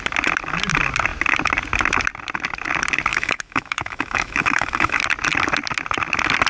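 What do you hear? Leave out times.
Rain pattering: a dense, irregular tapping that runs throughout, with a few brief lulls.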